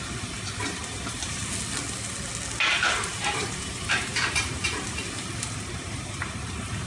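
Cluster beans frying in a stainless steel pan: a steady sizzle, with a metal spatula scraping and clinking against the pan a few times, loudest about two and a half seconds in.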